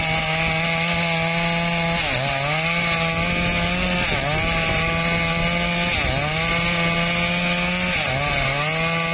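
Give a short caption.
Two-stroke chainsaw running at full throttle while cutting through a felled teak log.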